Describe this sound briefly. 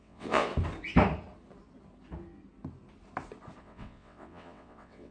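Spoons and small containers clinking, scraping and tapping on a kitchen counter while pancake ingredients are measured out.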